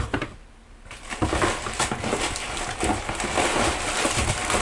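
Cardboard box flaps and plastic packaging rustling and crinkling as items are pulled out of the box. There is one sharp click at the start and a short lull, then steady crackling from about one and a half seconds in.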